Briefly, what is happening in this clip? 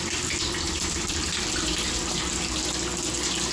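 Water splashing and bubbling in a jetted bathtub: a steady hiss full of small crackles.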